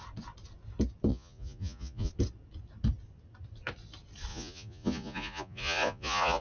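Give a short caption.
Hands rubbing and smoothing a glued paper cut-out down onto a paper envelope: dry rustling and scratching of paper on paper.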